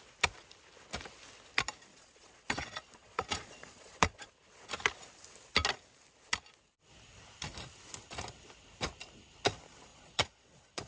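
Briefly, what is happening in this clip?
Long-handled hoe chopping into soil.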